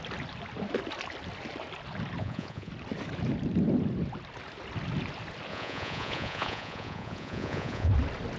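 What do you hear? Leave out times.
Sea water washing and lapping against the rocks of a shoreline in uneven surges.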